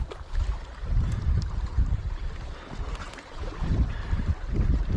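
Water rushing steadily through a freshly torn breach in a beaver dam as the flooded pond drains out. Irregular low rumbles from wind buffeting the microphone.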